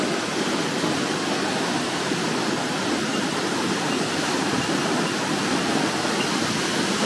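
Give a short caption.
A 30 m man-made waterfall, part of an irrigation weir channel, pouring down in a steady, heavy rush of water.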